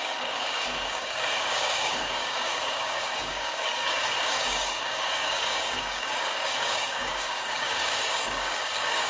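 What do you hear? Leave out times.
Vitek VT-1514 BK espresso machine running its automatic double-cappuccino cycle: a steady hiss.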